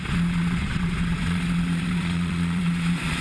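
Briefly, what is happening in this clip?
Cessna 150's four-cylinder Continental O-200 engine and propeller droning steadily, with air rushing past the wing-mounted camera.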